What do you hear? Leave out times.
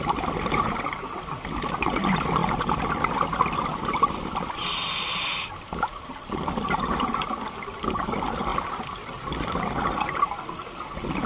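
Scuba diver's breathing heard underwater.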